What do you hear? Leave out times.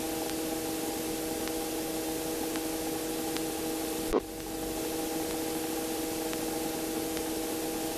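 Steady helicopter cabin noise from a Robinson helicopter flying low over an orchard: a constant hum of a few steady tones over a hiss, heard inside the cockpit.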